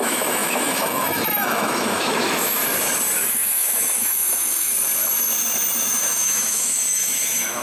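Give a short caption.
ČD express passenger coaches rolling past with a loud rumble and clicks of the wheels over rail joints.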